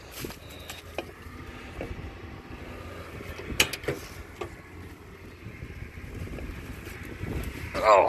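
Tractor engine idling steadily, with a few sharp knocks and scrapes from boots and hands on the steps as someone climbs into the cab; the loudest knock comes a little under four seconds in.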